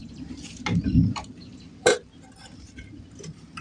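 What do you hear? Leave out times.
Metal cooking pots, basins and bowls being handled, giving scattered clinks and knocks with soft thuds between.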